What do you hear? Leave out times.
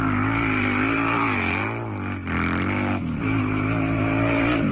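Harley-Davidson motorcycle V-twin engine idling steadily.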